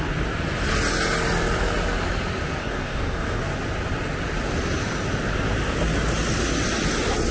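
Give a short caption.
Traffic noise heard from a moving vehicle: a steady rumble of engine and tyres on the road.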